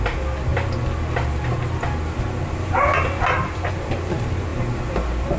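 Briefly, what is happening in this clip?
Wooden spatula stirring minced garlic in oil in a stainless steel pan.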